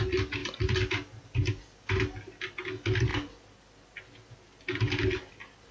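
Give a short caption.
Computer keyboard being typed on: clusters of quick keystrokes in short bursts.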